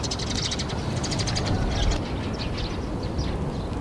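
Birds chirping in quick repeated high notes, thickest in the first two seconds, over a steady low outdoor rumble.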